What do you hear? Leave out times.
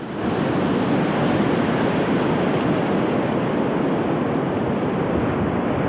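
Ocean surf breaking over rocks.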